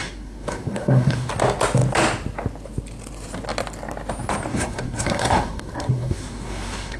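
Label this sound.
plastic toy parts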